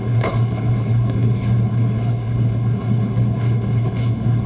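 A metal spoon clinks once against a cereal bowl about half a second in, with a few faint ticks later, over a steady low hum.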